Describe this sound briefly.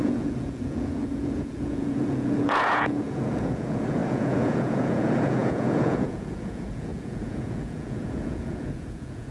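Steady cockpit noise of a MiG-29 twin-engine jet fighter in flight, engine and airflow together, with a faint hum that comes and goes.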